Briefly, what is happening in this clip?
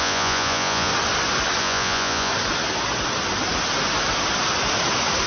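Mountain creek tumbling over boulders in a rocky cascade below a waterfall: a steady, unbroken rush of water.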